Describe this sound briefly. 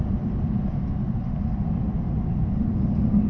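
Motorcycle engine idling with a steady low hum.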